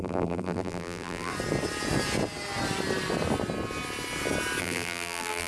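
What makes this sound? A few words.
model airplane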